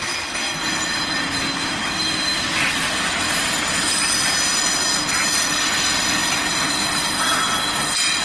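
Metalworking machinery running, among it a lathe turning a long steel barbell bar: a steady mechanical whir with high whining tones. A sharp metallic click comes about eight seconds in.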